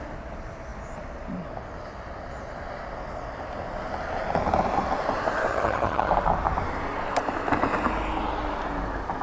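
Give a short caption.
Wind on the microphone and road noise from a moving fat-tyre e-bike, with a vehicle going by.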